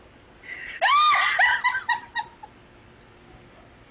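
A woman's high-pitched shriek about a second in, followed by a few shorter squeals that die away within about a second and a half.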